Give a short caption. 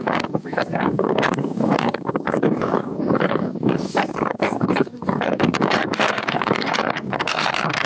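Strong wind buffeting a phone's microphone in ragged, uneven gusts, loud enough to bury a woman's talking beneath it.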